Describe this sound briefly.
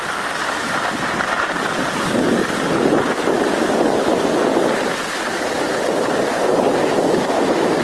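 Skis sliding downhill over snow with wind rushing across the microphone: a steady rough hiss that swells and eases a little.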